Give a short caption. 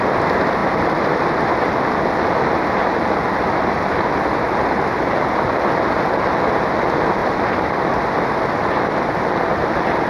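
Heavy rain falling steadily on a paved street: a dense, even hiss that neither rises nor falls.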